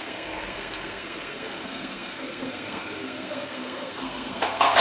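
Rinnai gas stove burner hissing steadily under a small pan of noodle soup simmering on the flame. Near the end comes a short, loud burst of noise lasting about half a second.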